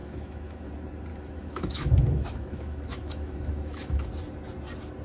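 Bull terrier puppies scrabbling over a plywood floor and against a wooden board: soft scratches and shuffles of small paws and claws, with one louder low sound about one and a half seconds in.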